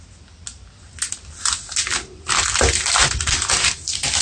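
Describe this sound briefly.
Clear plastic card sleeves crinkling and rustling as cards are slid into them and handled, in irregular bursts with short pauses between.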